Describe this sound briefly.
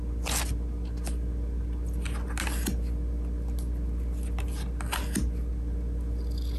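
Oracle cards being handled and slid one by one through a deck.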